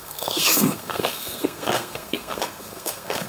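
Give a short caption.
Close-miked biting and chewing of a crumb-coated, deep-fried egg devil with a raw onion ring.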